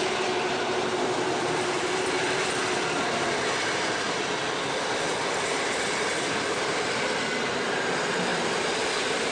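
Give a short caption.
PKP Intercity passenger coaches rolling past along the platform track. Their wheels rumble and clatter steadily on the rails.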